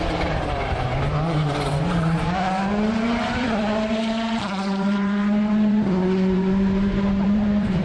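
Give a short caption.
Rally car engine revving hard as the car accelerates past.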